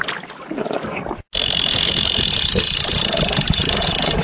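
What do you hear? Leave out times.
Water lapping around a pedal kayak with small knocks.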